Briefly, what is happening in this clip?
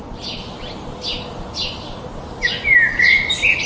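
Forest birdsong.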